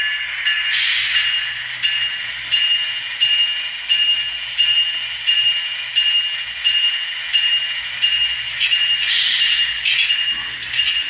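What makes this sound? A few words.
model train bell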